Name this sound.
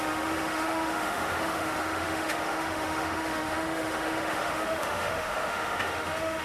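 tractor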